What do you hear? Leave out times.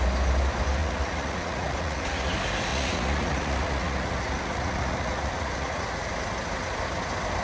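Steady outdoor background noise like road traffic.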